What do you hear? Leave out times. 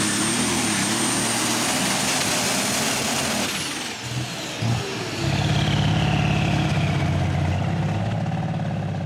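International light super stock pulling tractor making a full-throttle pull against the sled: the engine runs hard under load.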